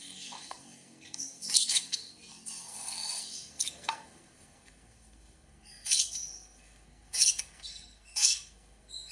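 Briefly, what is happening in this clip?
Young lovebird chicks, about a month old, giving short, high-pitched chirps and squawks, in irregular clusters of quick calls.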